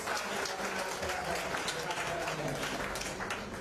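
Audience applauding: dense clapping that tapers off near the end.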